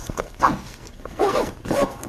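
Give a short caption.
Nylon backpack zipper pulled in a few short strokes, each giving a brief whirring zip, with fabric rustling as the pocket is worked open.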